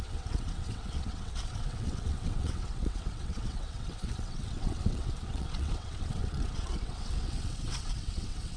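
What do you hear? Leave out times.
Wind buffeting the microphone of a camera on a road bike moving at about 11 to 13 mph: a steady, gusting low rumble, with a few faint clicks.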